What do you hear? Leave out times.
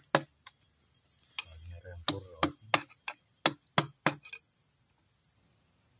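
Wooden mallet striking a steel chisel that cuts into an ironwood (ulin) log.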